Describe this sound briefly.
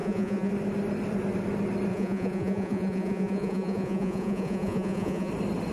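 Alsthom diesel-electric locomotive's engine running under load as the train pulls out of the station.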